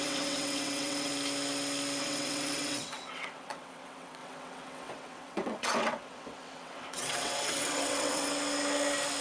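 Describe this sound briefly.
Electric stick (immersion) blender running at a steady pitch, mixing lye solution into cold-process soap oils.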